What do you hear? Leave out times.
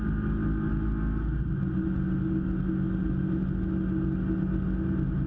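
Race car engine running at racing revs, heard from inside the cockpit, with a constant drone of engine and road noise.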